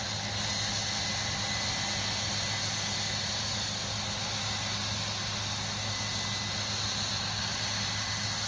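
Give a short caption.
Case IH combine harvester running at working speed, a steady high whine over a low engine hum.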